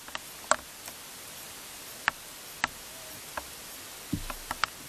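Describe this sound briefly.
Irregular sharp clicks and ticks, about a dozen, spaced unevenly, over faint hiss.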